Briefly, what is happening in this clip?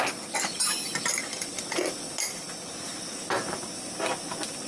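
Roasted coffee beans and glassware being handled: irregular clicks and clinks.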